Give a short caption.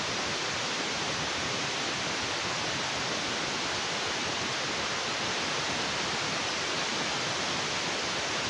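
A steady, even hiss that does not change. There is no engine note or other distinct sound in it.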